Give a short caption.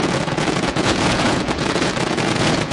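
Fireworks display.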